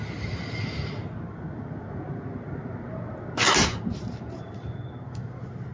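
A blowgun fired once, about three and a half seconds in: a single short, sharp puff of breath driving a homemade skewer dart, with the dart hitting the paper-plate target almost at the same instant. A softer hiss comes near the start.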